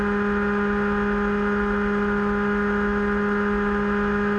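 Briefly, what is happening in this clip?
Finwing Penguin's electric brushless motor and pusher propeller heard from the onboard camera, a steady whine that climbs slightly in pitch.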